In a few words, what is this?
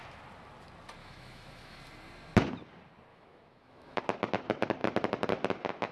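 firework rocket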